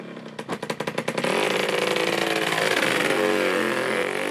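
Small motorcycle engine revving as the bike pulls away and rides off. It pulses rapidly about half a second in, then runs louder from about one and a half seconds in, its pitch gliding up and down.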